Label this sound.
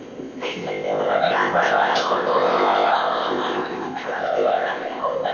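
audience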